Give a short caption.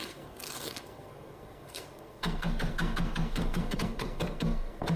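Kitchen mixing sounds: a whisk beating and stirring in a plastic mixing bowl in fast, regular spells, with scrapes and small knocks of utensils between.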